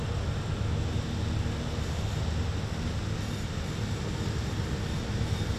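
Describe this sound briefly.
C-130J Super Hercules turboprop engines droning steadily at a distance.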